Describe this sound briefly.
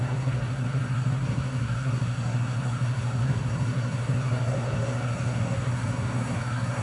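Off-road vehicle's engine running steadily, a deep drone of fast even pulses.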